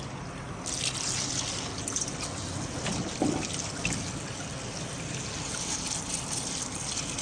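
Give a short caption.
Kitchen tap running into a stainless steel sink as a bowl of wild onions is rinsed by hand, with splashing and light knocks.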